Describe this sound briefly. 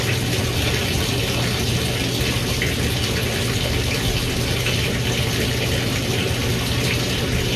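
Water running steadily into the tub of a GE GTW720BSN0WS top-load washer as it fills, an even rushing hiss.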